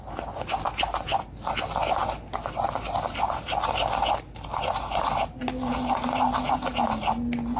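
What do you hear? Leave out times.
Metal teaspoon rapidly scraping and beating around a plastic bowl, whipping instant coffee and sugar with a little water into a thick paste. Quick, even, rhythmic scraping strokes with short pauses between bouts.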